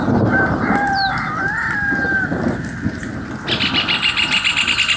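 Birds calling in the open air: a drawn-out, wavering call about half a second in, and scattered short falling chirps. From about three and a half seconds in comes a rapid, high, buzzing trill that runs for nearly three seconds, all over a steady low noise.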